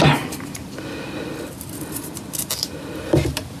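Scissors cutting a piece off thick double-sided foam tape: faint, short snips, with one sharper snip a little before the end.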